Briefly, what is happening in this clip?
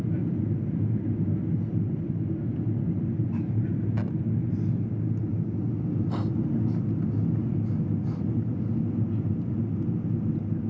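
Steady cabin noise of a Boeing 777-200ER in flight, heard from a window seat: the deep rush of the GE90 engines and the airflow.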